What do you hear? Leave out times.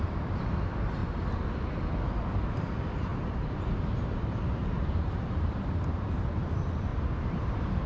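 Steady low rumble of city traffic, an even wash of vehicle noise with no single passing car standing out.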